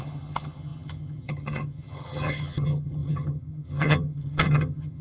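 Tractor diesel engine running, heard close to its belt and pulley: a low steady hum that becomes clear about three seconds in, with a few sharp metallic clatters.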